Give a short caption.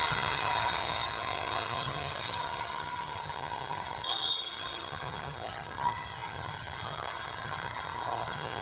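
General hubbub of a busy indoor volleyball hall: many overlapping voices of players and spectators calling and chatting, with volleyballs bouncing and being hit on the courts.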